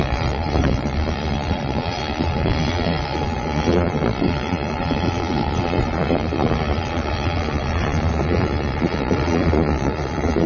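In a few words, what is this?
combine harvester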